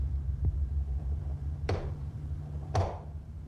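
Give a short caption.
A knife blade cutting a small piece of reed cane for an uilleann pipe reed.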